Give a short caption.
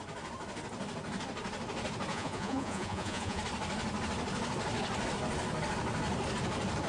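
Narrow-gauge train running on the Ffestiniog Railway, heard from the carriage right behind the steam locomotive: a steady rumble and rattle of wheels on rail.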